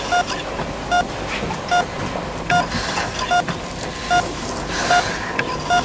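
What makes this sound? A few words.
heart monitor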